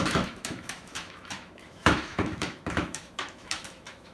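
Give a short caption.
K9 Connectables Kibble Connector, a plastic treat-dispensing puzzle toy, being nosed and pushed by a dog across a wooden floor: irregular knocks and clatters as it bumps and rolls, with short pauses between bouts.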